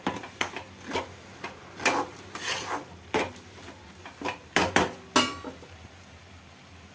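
Metal slotted spatula scraping and clanking against a steel kadhai while stirring thick carrot halwa, in quick irregular strokes that stop about five and a half seconds in.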